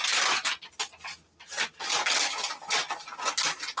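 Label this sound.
plastic bag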